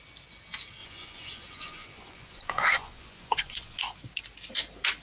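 Light clicks and taps as a cardboard tube and a marker are handled and set down on a paper-covered desk. The sharpest tap comes about four seconds in, followed by three smaller ones.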